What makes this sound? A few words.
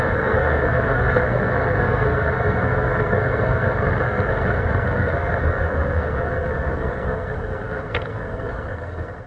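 ATV engine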